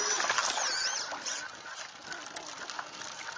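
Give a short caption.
Water splashing and rushing past the hull and foils of a Mini40 RC hydrofoil trimaran under sail, with many short splashes as it cuts through the chop.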